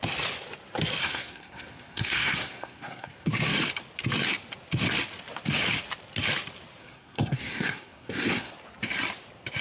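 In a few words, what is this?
rake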